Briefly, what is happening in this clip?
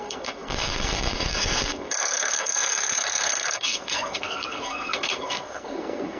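Steel parts of a homemade hand-operated metal bending tool grinding and squeaking against each other as a rebar lever works it.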